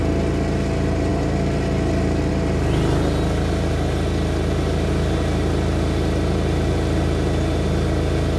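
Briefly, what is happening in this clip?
Walk-behind greens mower's small engine running steadily under load.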